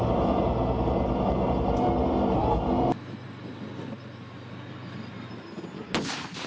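Loud steady rumble of an armoured vehicle's engine and tracks heard from inside the crew compartment, cutting off about two and a half seconds in to a quieter rumble from outside. About five and a half seconds in comes a single sharp blast as a mine goes off under the BMR-3M's roller trawl.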